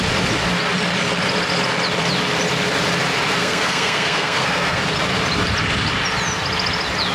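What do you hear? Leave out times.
A large tanker lorry's engine running steadily with a low hum as it drives away along the lane, over a constant rushing noise, with birds chirping.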